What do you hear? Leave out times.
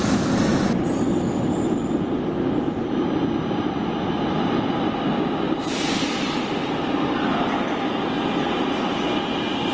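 Barcelona Metro trains running through an underground station: a steady rumble of wheels on rail with a motor whine and wheel squeal, as one train moves off and another slides along the platform and comes to a stand.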